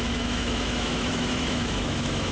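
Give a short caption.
Scania OmniCity N230UD double-decker bus's nine-litre five-cylinder diesel engine running at a steady pitch as the bus travels, heard from inside the lower-deck saloon as a constant low hum.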